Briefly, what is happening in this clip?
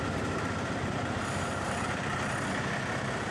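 Street traffic noise with vehicle horns honking.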